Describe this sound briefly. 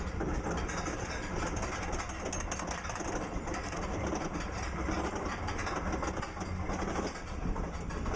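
Steady rumble and rush of a steel looping roller coaster train in motion, heard from a seat on board.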